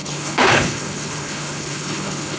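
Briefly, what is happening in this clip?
Handling noises on a steel workbench: a coil of heavy rubber cable being picked up, moved and set down, with scattered knocks, clicks and rustles.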